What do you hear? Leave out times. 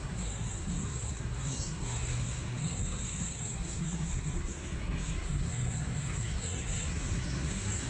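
Insects calling outdoors: a steady, high, pulsing trill, over a low background rumble.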